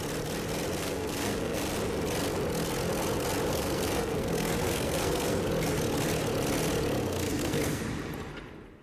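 Petrol engine with rubber piston rings running steadily on an open exhaust manifold. About seven and a half seconds in it dies away as the ignition power is disconnected.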